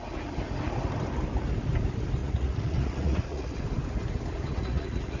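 Classic Chevrolet Nova's engine running low and steady as the car rolls slowly across the lot.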